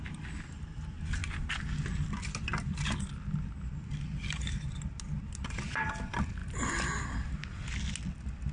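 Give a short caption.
Wood fire burning in a steel stove's firebox, with crackling and the knocks and scrapes of split sticks being handled and pushed in. A few sharp knocks stand out.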